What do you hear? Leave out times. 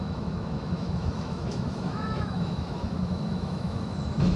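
Interior running noise of a Seattle streetcar.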